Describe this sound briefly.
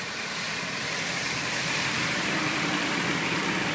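A small van driving past on a wet street, its tyres hissing on the wet asphalt. The sound swells.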